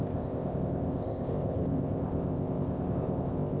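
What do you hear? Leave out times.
Steady wind rush and road noise on a bike-mounted action camera's microphone as a cyclocross bike rides along a wet road.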